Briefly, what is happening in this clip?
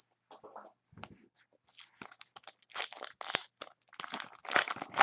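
Packs of Donruss basketball cards being torn open and their wrappers crinkled, in about five bursts of tearing and crackling with short quiet pauses between them.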